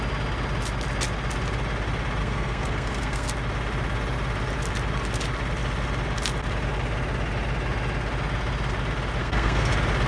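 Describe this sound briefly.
Heavy diesel engine of a loaded log truck idling steadily.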